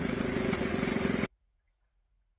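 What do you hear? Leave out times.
Predator 212cc single-cylinder engine with its governor removed, pull-started.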